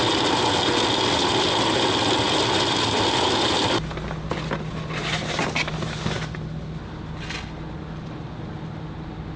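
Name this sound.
coffee grinder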